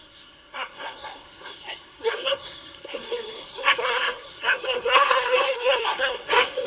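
An animal's whining cries, pitched and rapidly wavering, starting about two seconds in and growing stronger.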